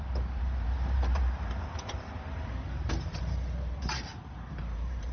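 Steady low wind rumble on the microphone, with a few scattered knocks and clicks from footsteps on wooden porch steps and the handling of an aluminium storm door. It cuts off suddenly near the end.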